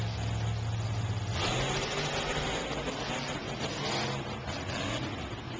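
Monster truck engines running, a steady low idle at first; about one and a half seconds in one truck goes to full throttle and runs loud and noisy as it accelerates into a jump, with a second surge a couple of seconds later.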